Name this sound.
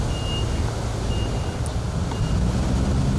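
reversing beeper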